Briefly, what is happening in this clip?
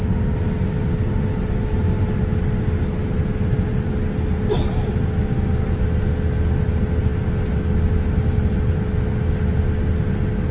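Boeing 787-9 cabin noise during descent: a steady rumble of engine and airflow noise with a steady hum.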